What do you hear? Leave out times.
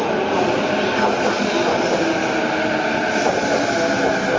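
JR East E233-series electric commuter train running into the station past the camera: steady wheel and rail noise from the passing cars.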